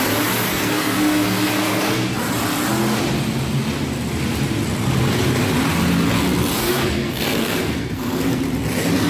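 Monster truck engine revving hard, its pitch climbing and dropping again and again as the truck drives across the dirt arena.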